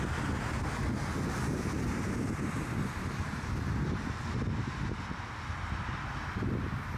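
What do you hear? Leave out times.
Boeing 747 jet engine noise, a loud, steady, low-heavy sound with wind buffeting the microphone.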